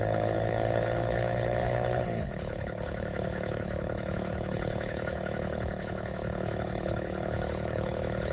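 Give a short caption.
Vehicle engine pulling under way.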